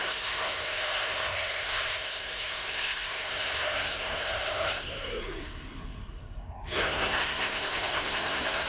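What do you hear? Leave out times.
Handheld electric air blower running in three runs, each a steady high motor whine over rushing air.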